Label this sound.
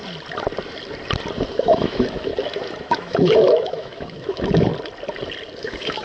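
water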